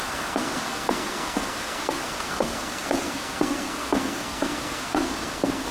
pedestrian bridge, river Mura, Graz - green boots on the pedestrian bridge across the river Mura